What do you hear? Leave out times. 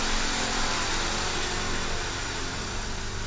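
Steady, even rushing noise in the cabin of a running Toyota Alphard minivan, with no distinct knocks or clicks.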